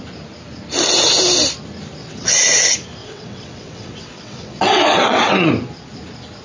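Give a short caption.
A person coughing.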